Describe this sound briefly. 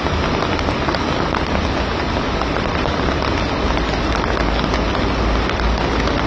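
Heavy monsoon rain falling steadily.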